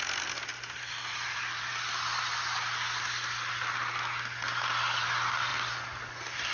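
HO-scale model train running on sectional track: a steady whirring hiss from its small electric motor and wheels, with a few faint clicks and a steady low hum underneath.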